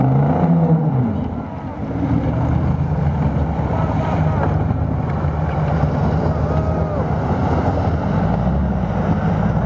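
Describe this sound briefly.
Modified off-road 4x4 engines revving hard as the vehicles churn through a slushy mud-and-water pit. The revs keep rising and falling.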